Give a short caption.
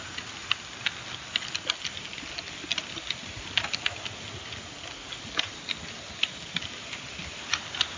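Model train running on sectional track: a quiet stream of light, irregular clicks over a faint hiss.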